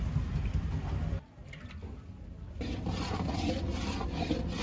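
Cooking oil pouring into a large iron kadai for about a second and a half. After a short lull, a metal spatula scrapes and stirs flour around the iron pan in repeated strokes.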